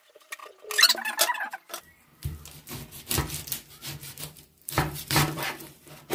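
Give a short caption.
Kitchen knife cutting up a whole raw chicken on a plastic cutting board: faint scattered clicks and snaps of the blade working through skin and joints.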